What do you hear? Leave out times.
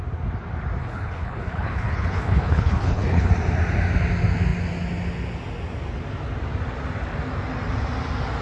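Steady vehicle noise.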